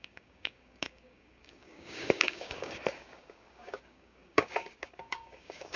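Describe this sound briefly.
Hands handling an RC truck's wiring. Scattered sharp clicks come first.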